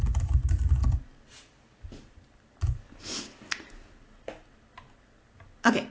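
Typing on a computer keyboard: a quick run of keystrokes for about the first second, then a few scattered single clicks.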